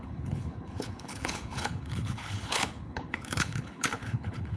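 Cardboard box and clear plastic tray being handled and opened, with irregular clicks and rustles of the packaging.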